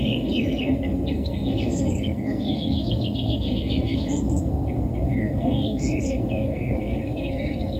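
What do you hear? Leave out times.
Several small birds singing and chirping at once, their trills and short calls overlapping without a break, over a steady low rumble.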